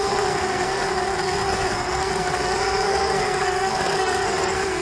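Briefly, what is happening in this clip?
FPV racing quadcopter's brushless motors whining close up at a steady high pitch, swinging up and down a few times as the throttle changes in flight.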